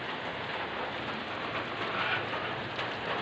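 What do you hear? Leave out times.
Heavy rain pouring onto a flooded street: a steady, dense hiss of drops splashing on standing water.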